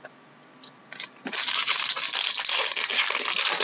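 A trading-card pack wrapper being torn open and crinkled. A few faint rustles come first, then from about one and a half seconds in there are about two seconds of loud, continuous crinkling and tearing.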